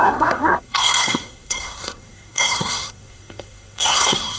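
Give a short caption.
Footsteps on pavement.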